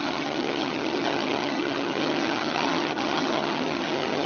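Fountain jets in a spa splashing steadily into the water, a continuous rushing sound.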